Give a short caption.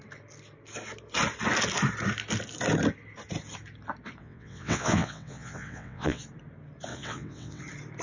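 Cardboard shipping box being opened by hand: the slit packing tape pulling apart and the cardboard flaps rustling and scraping in short, irregular bursts, with a few sharp clicks.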